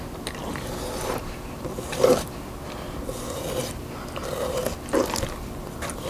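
Kitchen knife slicing and scraping along a raw octopus tentacle on a plastic cutting board as the skin is worked off: soft, scattered scrapes and cuts, the most noticeable one about two seconds in.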